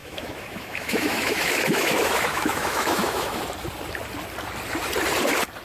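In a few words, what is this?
ocean waves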